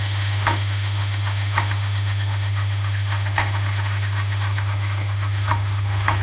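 Flour frying in hot oil in a kadai with a faint steady sizzle, as a wooden spatula stirs it, knocking lightly against the pan now and then. This is the first stage of a white sauce, the flour being cooked in the oil.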